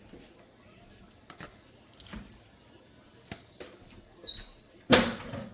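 Cooked penne pasta being tipped into a pot of sauce, with light knocks and scrapes of utensils and cookware, then one louder knock about five seconds in.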